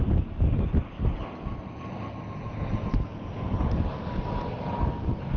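ATR 72 twin-turboprop airliner flying past on approach, its engines and propellers giving a steady drone with a faint whine that drops slightly in pitch. Wind buffets the microphone in gusts, loudest at the start and again near the end.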